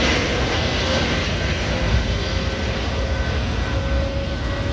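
Airbus A321neo jet airliner passing low overhead on approach to land with its gear down. Its engines make a steady rumble, with a faint steady whine.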